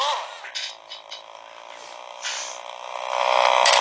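The battery electric motor of a Schuco Elektro Porsche 917 tin toy car runs with a steady whine that swells over the last second as it is revved up. A few light clicks of handling come early on.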